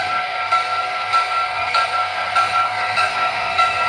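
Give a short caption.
HO scale model diesel locomotives and freight cars running on the layout track. A steady whine is heard with light regular clicks from the wheels on the rails, and it grows slightly louder as the train passes close.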